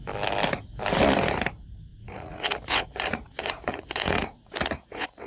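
Electric drill run in short, irregular bursts, driving a screw into the corner of a steel angle-iron frame.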